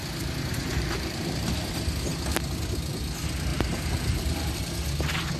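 Car engine running with a steady low rumble, heard from inside the cabin, with a few short clicks.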